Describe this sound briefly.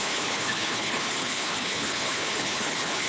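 Muddy flash-flood water rushing in a torrent.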